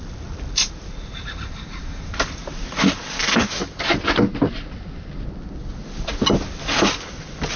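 A string of irregular sharp clicks and knocks over a faint steady background, several close together around the middle and two more near the end.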